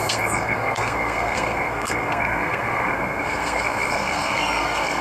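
A chorus of frogs calling steadily at the lakeside, a continuous high trilling, with two short clicks about one and two seconds in.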